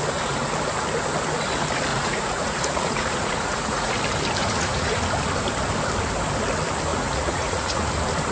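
Shallow mountain stream running over rocks: a steady rush of water.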